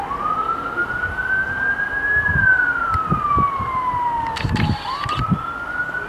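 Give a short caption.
A siren wailing.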